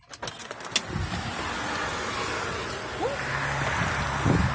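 A few sharp clicks in the first second as a car door is unlatched and opened, then steady outdoor street noise with road traffic running past. A single sharp knock near the end.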